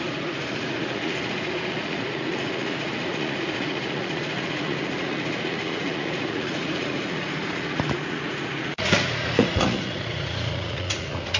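Steady mechanical running noise, a fan or motor, with a faint hum. About eight and a half seconds in it changes abruptly to a lower hum with a few sharp knocks and clicks.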